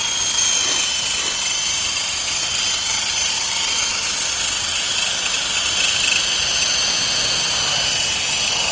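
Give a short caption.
Small electric coaxial RC model helicopter, a scale Bell UH-1 Huey, whining high as its motors and rotors run.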